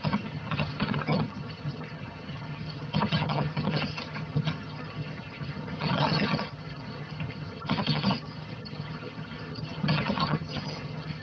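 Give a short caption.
Typing on a computer keyboard in short bursts of keystrokes.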